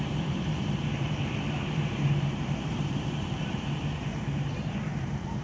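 A vehicle engine idling with a steady low drone.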